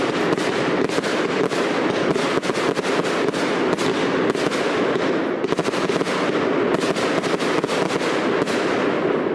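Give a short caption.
Cake fireworks display firing a dense, continuous barrage of rapid bangs.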